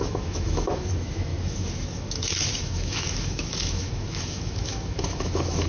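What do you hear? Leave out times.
Gym chalk reforms and loose chalk powder crunching and crumbling as hands squeeze and crush them, with soft crackles throughout.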